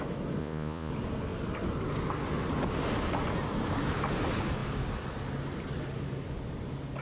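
Wind buffeting the microphone and water washing along a sailboat's hull as it motors along, with a faint steady low hum underneath.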